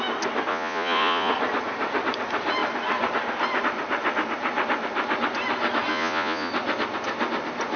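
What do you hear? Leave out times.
Steam locomotive hauling a train of coaches, its rapid exhaust chuffs growing steadily louder as it approaches.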